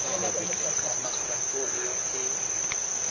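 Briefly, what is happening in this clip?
Steady, high-pitched drone of rainforest insects, with people talking indistinctly now and then.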